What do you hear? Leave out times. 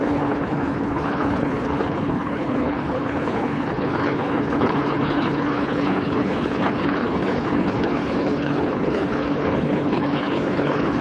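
Speedboat engine running steadily at speed, a drone that holds one pitch over a rushing haze.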